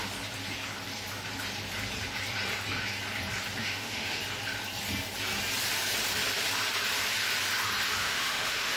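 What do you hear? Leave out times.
Breaded chicken fillets frying in hot oil in a pan.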